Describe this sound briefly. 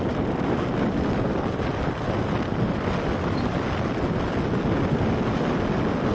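Wind rushing over a phone's microphone while moving, a steady loud rumbling rush without let-up.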